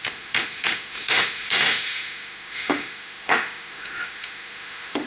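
Hammer tapping a small pin into the pre-drilled hole of a fitting on a metal tube frame: a quick run of sharp taps in the first two seconds, then a few more spaced-out taps.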